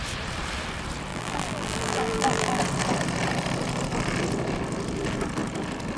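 Saito FG-57TS four-stroke twin-cylinder petrol engine of a model biplane running throttled back at idle through touchdown and rollout on a tarmac runway, a little louder around two and a half seconds in.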